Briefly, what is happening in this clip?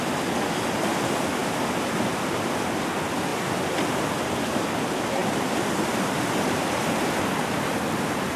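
Whitewater rapids rushing: a steady, even noise of churning river water.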